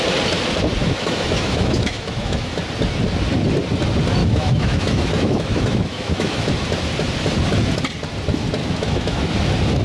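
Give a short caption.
Wind buffeting the microphone, a steady rushing noise that rises and falls in gusts, with faint voices in the background.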